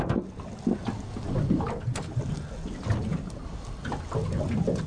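Water slapping against the hull of a small aluminium fishing boat, with a few sharp knocks in the first half-second.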